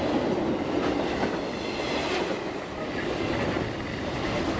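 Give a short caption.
CSX freight train of double-stack intermodal container cars passing close by, with a steady rumble and the rhythmic clickety-clack of its wheels over the rails.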